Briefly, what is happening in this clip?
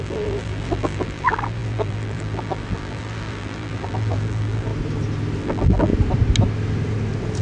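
A small flock of chickens, silkies among them, clucking softly as they forage, with scattered short clicks. A steady low hum runs underneath.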